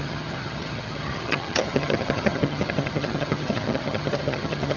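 Computer mouse scroll wheel turned in a rapid run of clicks, several a second, from about one and a half seconds in until near the end, over a low steady hum.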